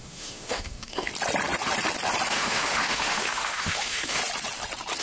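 Plastic toy fire engine being swished and dunked by hand in muddy water to wash the mud off: continuous splashing and sloshing that builds about a second in.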